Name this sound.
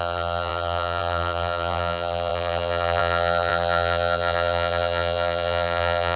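RC tractor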